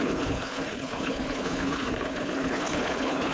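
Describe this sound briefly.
Mountain bike rolling fast over a dirt and rock singletrack: tyres rumbling on the ground, the bike rattling with frequent knocks over roots and rocks, and a steady buzz throughout.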